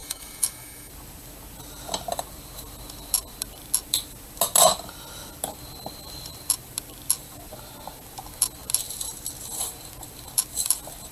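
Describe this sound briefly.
Scattered small clicks and light rustling of artificial flower stems and greenery being handled and worked into a floral arrangement.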